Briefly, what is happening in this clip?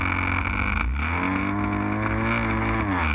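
Radio-control float plane's motor running steadily at low throttle, heard from up close.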